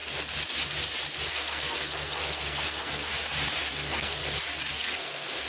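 Compressed air from a blow gun hissing steadily as a car's panel air filter is blown clean, over a low steady hum. The hiss begins abruptly just after the start.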